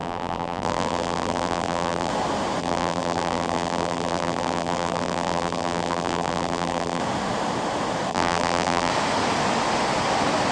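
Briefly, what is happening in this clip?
Wide waterfall pouring over stepped rock ledges.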